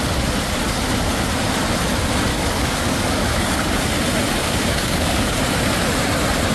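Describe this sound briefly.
Whitewater of a mountain stream rushing down a rocky cascade, a steady, loud rush of water.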